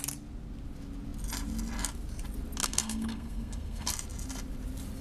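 Links of a metal chain bracelet clinking and jingling lightly as craft thread is pulled through them: a handful of short, scattered clinks.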